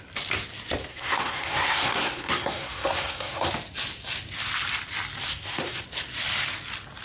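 Plastic bubble wrap crinkling and rustling as a calculator is pulled out of its box and unwrapped, with many small clicks and crackles. The crinkling starts about half a second in and dies down near the end.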